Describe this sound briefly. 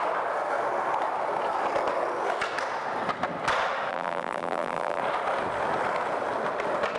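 Skateboard wheels rolling steadily on rough concrete, with occasional sharp clacks of the board.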